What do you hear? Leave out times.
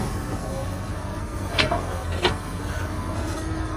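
Komatsu hydraulic excavator working: its diesel engine runs steadily while the hydraulics whine, the pitch rising and falling with each swing and lift of the boom. Soil and rocks knock and clatter as the bucket digs the pile and dumps into the dump truck bed.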